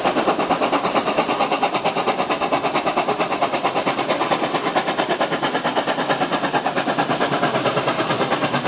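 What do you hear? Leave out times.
Steam locomotive chuffing fast with an even, rapid exhaust beat, as at speed.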